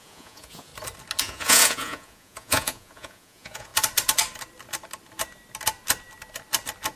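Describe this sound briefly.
1950s Walther WSR 16 pinwheel mechanical calculator being worked: setting levers, register and crank clicking and clacking.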